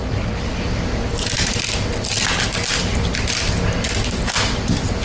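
A run of crisp crunching snaps from about one and a half seconds in until near the end, fresh celery being cut, over a low steady hum. A dull thump comes near the end.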